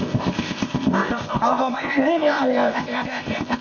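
A small engine running steadily with a fast, even putter, about ten beats a second, under several men's voices calling out.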